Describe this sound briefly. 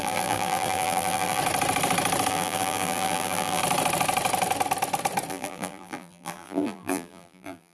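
Scattered rustles and knocks of fabric being handled.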